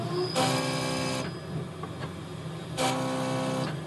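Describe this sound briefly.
CNC lathe's live-tooling milling cutter cutting flats into a round metal bar.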